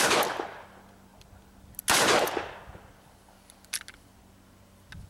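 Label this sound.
revolver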